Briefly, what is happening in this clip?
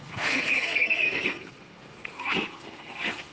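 Radio-controlled truck's motor and drivetrain whining at a high pitch in several throttle bursts, rising and falling as it is driven, with scattered sharp knocks.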